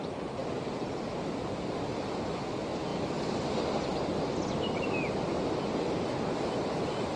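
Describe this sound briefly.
Ocean surf washing steadily over rocks at the foot of a cliff.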